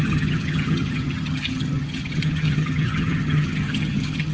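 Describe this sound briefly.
Scuba regulator breathing heard underwater: a continuous low bubbling rumble of exhaled bubbles.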